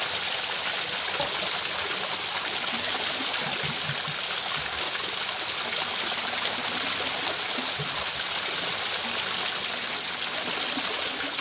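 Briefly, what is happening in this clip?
Water from a small spring falling steadily off a rock ledge and splashing onto the rocks below, a constant hissing splash.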